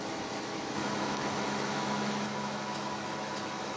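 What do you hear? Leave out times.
Spinning rotor of a coil-and-magnet generator test rig running at a steady speed, a continuous mechanical hum with a steady whine.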